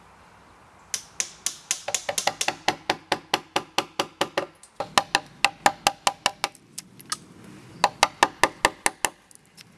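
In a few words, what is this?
auger and chisel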